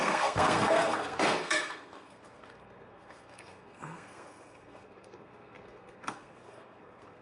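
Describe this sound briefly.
Small metal tools or parts handled on a workbench.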